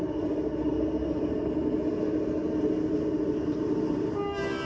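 Train sound: a steady, continuous drone of several held tones, with a brief higher-pitched sound near the end.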